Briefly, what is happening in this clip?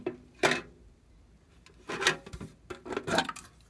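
Small craft items being handled.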